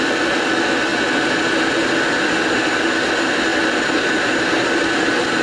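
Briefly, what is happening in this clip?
Ridgid 300 power pipe threader's electric motor running steadily, turning the threaded pipe in its chuck while Teflon tape is wrapped onto the fresh threads.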